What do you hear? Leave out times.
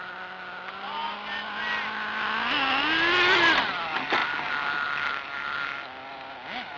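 RC car motor running at a steady pitch.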